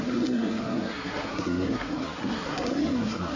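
Dirt bike engine running under the rider's throttle, its note rising and falling several times as it is revved and eased off.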